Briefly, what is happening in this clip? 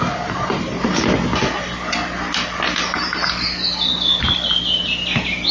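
Screws being taken out of a steam iron station's plastic housing with a screwdriver.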